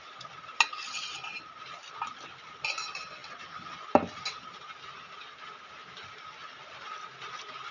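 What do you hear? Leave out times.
Metal spoon scraping and clinking against a plate while rice is scooped up and eaten, with a handful of sharp clinks spread through. A steady high-pitched tone hums underneath.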